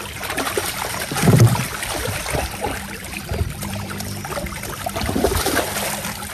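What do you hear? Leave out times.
Many netted fish thrashing and splashing in shallow muddy water: a continuous churning splash with scattered sharper splashes.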